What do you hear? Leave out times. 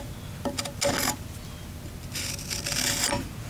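Flat-blade screwdriver scraping and ticking over the carbon-crusted exhaust valve in a Jeep 4.0 cylinder head's combustion chamber: a run of short scrapes and clicks.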